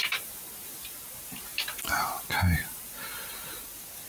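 A few soft computer keyboard keystrokes near the start, then a brief whispered mutter about two seconds in.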